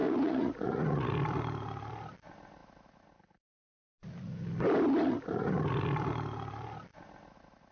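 A big cat's roar, played twice in exactly the same form: each starts loud and deep and fades out over about three seconds, with a brief silence between the two.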